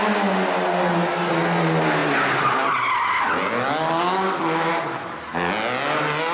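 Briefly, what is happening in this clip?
Citroën Saxo VTS rally car's four-cylinder engine revving hard while the car slides around a barrel, its pitch rising and falling with the throttle, with tyres skidding on the tarmac.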